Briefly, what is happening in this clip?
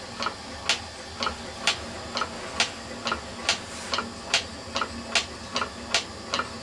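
Self-starting Ringbom-type low temperature difference Stirling engine running.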